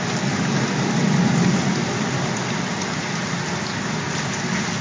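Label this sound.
rain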